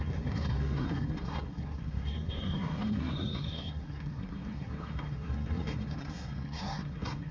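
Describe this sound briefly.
Small vehicle's engine running while driving, heard from inside the cabin, with occasional clicks and rattles.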